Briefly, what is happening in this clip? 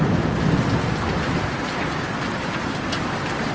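Heavy thunderstorm downpour, rain pouring steadily.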